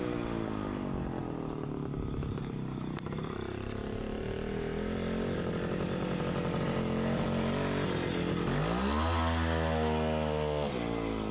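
WSK 125 motorcycle's two-stroke single-cylinder engine running as the bike rides along, then revved hard about nine seconds in as it accelerates away close by, the pitch holding high for about two seconds before dropping back.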